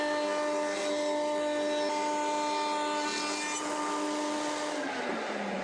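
Router in a router table, fitted with a combination edge-joining cutter, running with a steady whine while a board is fed past the cutter with a rasping cutting noise. About five seconds in the router is switched off and winds down, its whine falling in pitch.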